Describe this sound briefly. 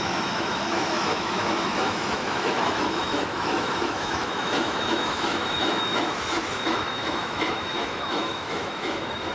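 Czechoslovak class 475.1 steam locomotive running slowly through a station with its train, with a rhythmic beat from the running gear and a steady high-pitched squeal of wheels on the rails.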